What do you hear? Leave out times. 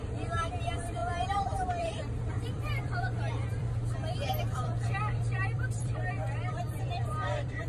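Sydney Metro train running at speed through a tunnel, heard from inside at the front: a steady, loud, low rumble of wheels on rail and the traction motors that holds an even level.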